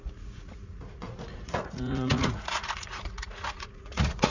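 Small objects being rummaged and shifted in a metal box: a run of clicks, knocks and plastic-bag rustling, with a heavy thud near the end. A man gives a short hummed "mmm" about two seconds in.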